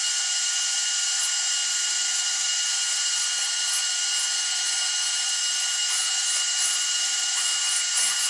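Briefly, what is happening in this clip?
Two RC servos, a Hextronic HX12K and a JX PDI-6221MG, powered at 5.82 volts, giving off a steady high-pitched electrical whine from their motors.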